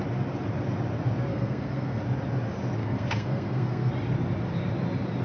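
R142 subway train standing beside the platform with a steady low hum, and one sharp click about three seconds in.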